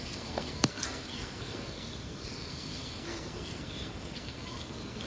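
Outdoor background hum with small birds chirping faintly now and then, and one sharp click about half a second in.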